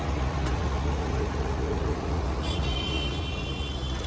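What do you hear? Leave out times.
Heavy diesel engines of truck-mounted cranes running with a steady low rumble.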